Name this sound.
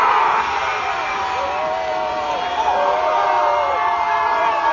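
cheering players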